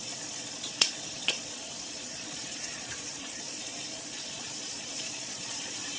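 Thin bone-in pork chops sizzling steadily in a frying pan, with two small clicks about one and one and a half seconds in.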